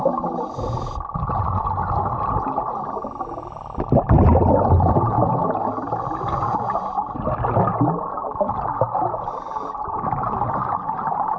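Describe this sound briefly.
Scuba diver breathing underwater through a regulator.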